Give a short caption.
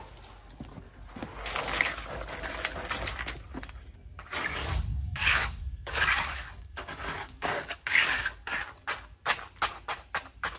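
Concrete being mixed and worked by hand: irregular scraping and knocking of a hand tool in wet sand, stone and cement.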